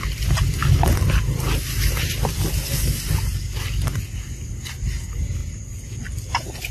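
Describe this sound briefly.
Macaques calling in short, scattered sounds among clicks and rustles, over a steady low rumble.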